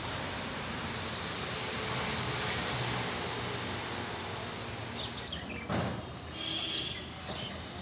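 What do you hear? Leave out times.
Steady outdoor background noise.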